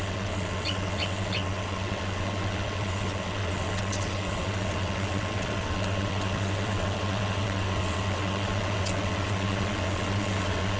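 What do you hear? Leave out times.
Steady low background hum with a few faint, short clicks.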